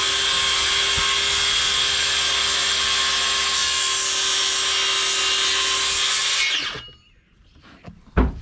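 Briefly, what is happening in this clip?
Cordless drill drilling into wood.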